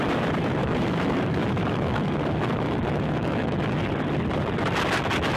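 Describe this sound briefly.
An engine running steadily at speed, half buried under heavy wind rushing over the microphone.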